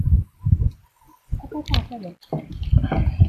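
Dull bumps and rubbing from a handheld phone being handled and covered, with two sharp clicks and brief low voices.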